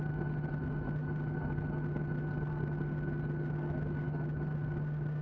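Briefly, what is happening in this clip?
A jet airliner's turbofan engines running at low taxi thrust, heard inside the passenger cabin: a steady low hum with a constant higher whine above it.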